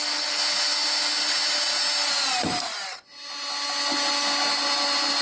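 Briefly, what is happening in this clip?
Compact cordless drill on low speed drilling pilot holes into the face of a Suzuki TS50 engine's left-side crankshaft oil seal.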